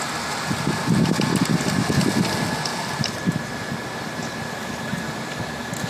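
Wind buffeting the microphone in uneven gusts, strongest about a half to two seconds in, over a thin steady high-pitched whine.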